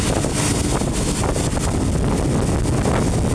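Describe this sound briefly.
Wind buffeting the microphone on a speedboat under way, over the steady drone of the boat's motor and rushing water.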